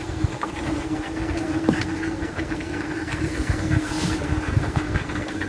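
An engine idling steadily, with a constant hum.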